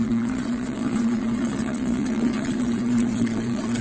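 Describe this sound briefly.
Compact single-tub portable washing machine running its wash cycle: the motor hums steadily while the agitator churns clothes in soapy water.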